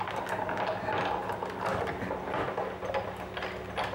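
Hand-cranked Fabi die-cutting machine rolling a metal die and paper sandwich through its rollers, with irregular clicks and ticks from the crank and plates.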